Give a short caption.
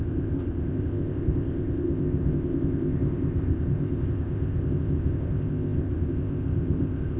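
Inside a Shinkansen car: a steady low rumble from the running train.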